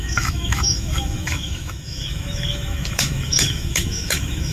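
Crickets chirping faintly in the background, with four sharp clicks or knocks in the last two seconds.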